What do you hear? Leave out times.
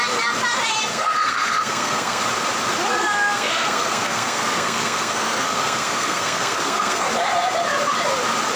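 A loud, steady rushing noise runs throughout.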